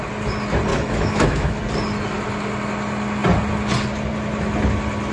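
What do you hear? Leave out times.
Mack LEU garbage truck's diesel engine running steadily while its packer works, the engine note shifting in pitch a few times. Recycling is tipped by hand into the side-loading hopper, with repeated clatters and thumps.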